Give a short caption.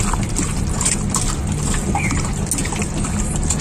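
Wet squelching of a hand kneading yogurt-marinated chicken in a steel bowl, with a few sharp clicks.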